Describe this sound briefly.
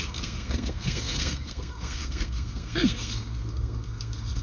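A plastic fork scraping and rustling food in a takeout container, in soft scratchy bursts over a steady low hum inside a vehicle.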